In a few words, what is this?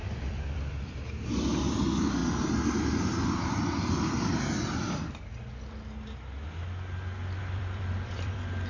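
torch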